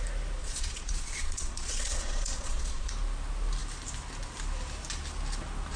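Washi tape being handled and pressed down onto a paper planner page: scattered small crinkles and ticks over a low steady hum.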